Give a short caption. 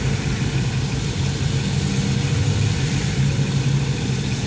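A car's engine running with a steady low hum, heard from inside the cabin while driving slowly in traffic.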